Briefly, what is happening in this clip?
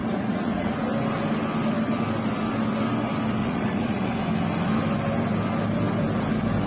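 Cordless hair clipper with a No. 2 guard running steadily as it cuts short hair, a constant electric hum.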